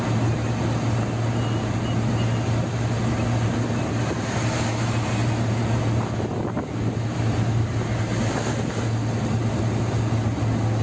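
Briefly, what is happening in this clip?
Inside a moving car on an expressway: a steady drone of engine and tyre noise with a strong, constant low hum.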